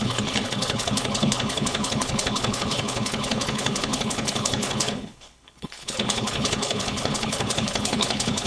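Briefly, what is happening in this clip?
Juki DU-1541 industrial walking-foot sewing machine stitching through leather at a steady fast rate.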